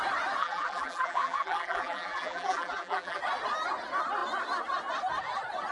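Canned laughter: a steady, dense wash of many people laughing at once, laid over the picture as a laugh track.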